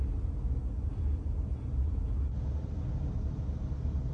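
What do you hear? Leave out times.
Steady low rumble of a ferry's onboard machinery, with a faint hum of a few steady tones above it.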